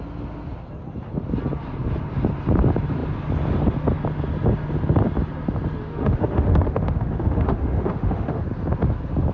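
Wind buffeting a phone microphone held at a moving bus's window, in irregular gusts and thumps over the low, steady rumble of the bus.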